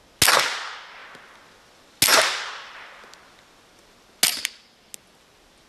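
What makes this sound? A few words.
suppressed pistol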